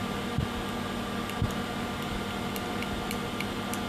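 Light metallic ticks of a precision screwdriver turning a tiny screw in a vape mod's metal frame, five or so spread over the last few seconds, with a few soft knocks of the frame being handled near the start, over a steady background hum.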